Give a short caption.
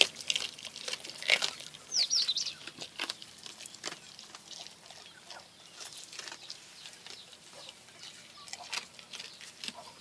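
A goat chewing a small raw fish close to the microphone.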